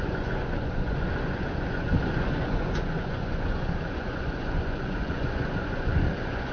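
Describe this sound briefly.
Land Rover Defender 90's Td5 five-cylinder turbodiesel engine running steadily while driving off-road, with a steady high whine above the engine note. A few sharp clicks or knocks come through now and then.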